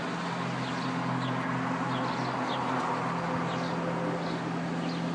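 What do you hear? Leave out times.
Steady distant rumble of a Boeing 757 airliner passing high overhead, with birds chirping repeatedly in short, falling high chirps.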